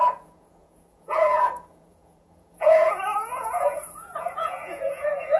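A dog barking and howling, heard through a TV's speaker: two short barks, then a longer run of calls that rise and fall in pitch from about halfway through.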